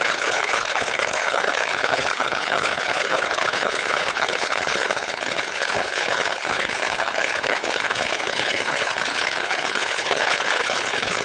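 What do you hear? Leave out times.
Long belts of firecrackers exploding in one continuous, rapid crackle of bangs at a steady loudness, with several strands burning at once.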